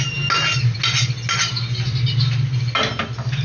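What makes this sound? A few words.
spoon and pan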